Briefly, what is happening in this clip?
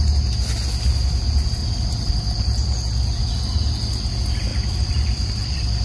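Insects droning steadily at one high pitch, over a low rumble, with a few faint short chirps and clicks.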